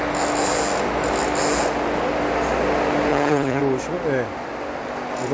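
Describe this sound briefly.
Large electric fan blowing steadily, a loud even rush of air with a faint hum, with indistinct voices in the hall.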